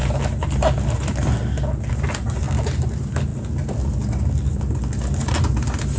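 Leather glove lace and lacing needle being drawn through the web's lacing holes: a run of faint irregular clicks and scratches, over a low steady hum.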